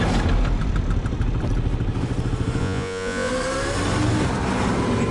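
Moped engine running and revving, its pitch rising in long sweeps.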